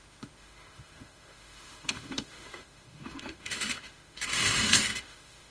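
Juki industrial sewing machine stitching in two short runs, about three and a half and four and a half seconds in, the second longer and louder, after a few light clicks and rustling as the satin fabric is positioned under the presser foot.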